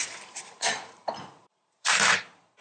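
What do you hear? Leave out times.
Small tin-toy metal parts clicking, tapping and rattling as they are handled on a workbench.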